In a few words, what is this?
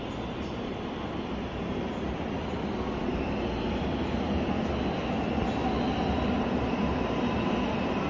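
subway train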